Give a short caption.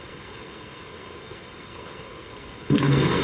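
Steady faint hiss from the meeting's audio feed.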